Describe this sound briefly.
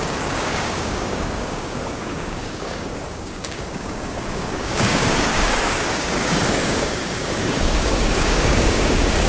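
Ocean surf breaking and washing up the beach as a continuous rushing wash.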